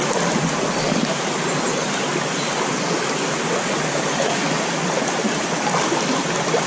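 Creek water running steadily, with a few faint short ticks.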